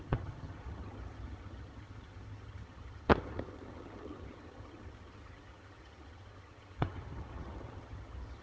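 Aerial firework shells going off: three sharp bangs about three to four seconds apart, each trailing off in a short echo.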